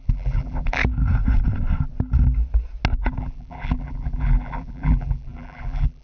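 Handling noise on a GoPro as it rubs and scrapes against clothing and climbing gear, with a dull rumble and many sharp knocks and clicks. It stops abruptly about six seconds in.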